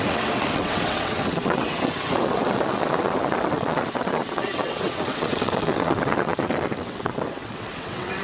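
Road traffic heard from a moving car: engine and tyre noise, with wind buffeting the microphone in irregular gusts.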